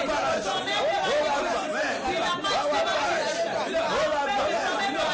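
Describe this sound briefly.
Several voices praying aloud at once, overlapping without a break.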